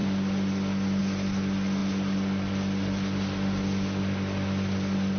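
Boat's outboard motor running at a steady speed, an even hum that does not change.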